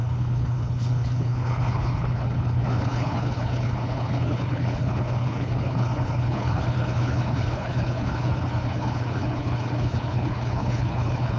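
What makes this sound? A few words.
diesel truck engine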